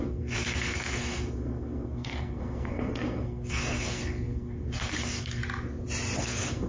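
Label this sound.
spray can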